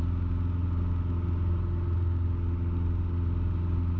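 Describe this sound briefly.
Light aircraft's piston engine and propeller droning steadily inside the cockpit during the climb after takeoff, with a deep, even hum and no change in power.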